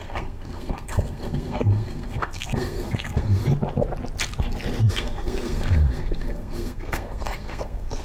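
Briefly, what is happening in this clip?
Close-miked chewing of a turkey burger with cheese in a soft bun: steady wet mouth clicks and smacks.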